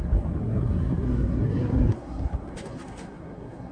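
A low rumble of passing traffic for the first two seconds, ending abruptly, then the light scratching of a paintbrush on canvas.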